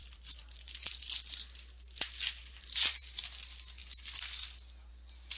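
A stack of Topps Fire football trading cards being flipped through by hand: repeated quick swishes of cards sliding over one another, with a few sharp snaps.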